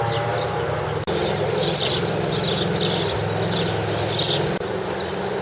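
Outdoor ambience with small birds chirping in short repeated bursts over a steady low hum. The sound drops out briefly twice where the footage is cut.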